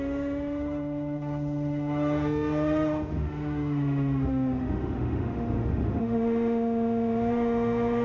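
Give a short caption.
McLaren 750S's twin-turbocharged 4.0-litre V8 accelerating hard, its note climbing and dropping back with each upshift.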